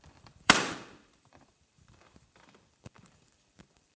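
A toy balloon bursting once, a sharp bang with a short echoing tail about three-quarters of a second in. It is popped to mark a contestant's wrong answer. A few faint knocks follow near the end.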